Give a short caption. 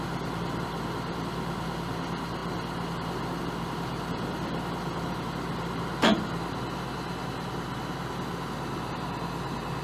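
The Caterpillar 3116 six-cylinder diesel of a 1995 Chevrolet Kodiak truck idling steadily.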